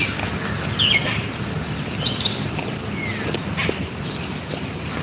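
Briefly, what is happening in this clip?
Wild birds chirping on and off in clusters of short high calls, over a thin steady high-pitched tone and faint background noise.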